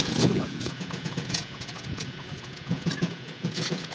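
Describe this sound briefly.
Small trowel scraping and tapping against a metal can and its inner metal sleeve as wet cement mix is packed between them to line a homemade furnace: a string of short clicks and gritty scrapes.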